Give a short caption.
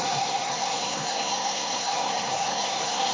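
Wood lathe running at a steady speed, its motor giving a constant hum, with sandpaper rubbing against the spinning wooden workpiece as it is sanded.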